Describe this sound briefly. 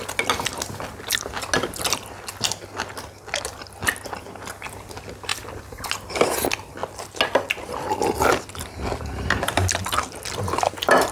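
People eating a meal: chopsticks and spoons clicking irregularly against ceramic bowls and plates, mixed with chewing.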